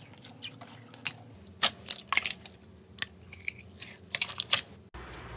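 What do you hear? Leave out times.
Hands playing with slime. First comes crunchy crackling as a sprinkle-topped slime is broken open.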